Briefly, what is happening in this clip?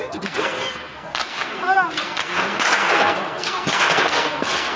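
Hemp-rope whips on wooden handles being cracked by several people at once: a steady run of sharp, irregular, overlapping cracks, with voices talking underneath.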